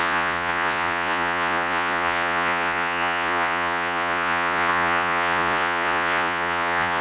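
Audience applauding steadily, many people clapping their hands at once.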